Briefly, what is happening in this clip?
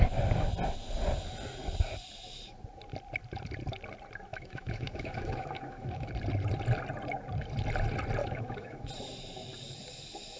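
Scuba diver breathing underwater through a regulator: a hiss on each inhale and a low bubbling rumble as each exhaled breath escapes, about four breaths.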